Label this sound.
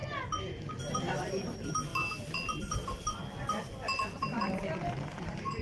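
sheep bell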